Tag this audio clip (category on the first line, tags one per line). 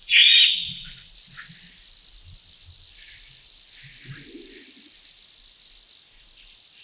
Soundscapes > Nature
bird
owl
field-recording
nature
screech
birds